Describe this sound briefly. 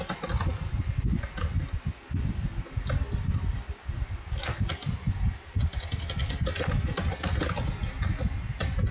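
Typing on a computer keyboard.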